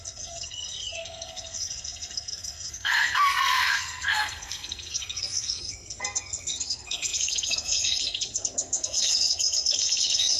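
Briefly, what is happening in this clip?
Birds chirping steadily in high, rapid trills.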